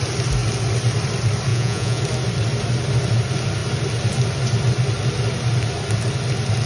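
A steady low mechanical hum that holds the same level throughout, with a faint hiss above it.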